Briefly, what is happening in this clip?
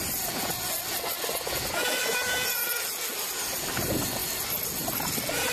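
Handheld electric die grinder running at high speed against a steel crankshaft, a high whine over a grinding hiss.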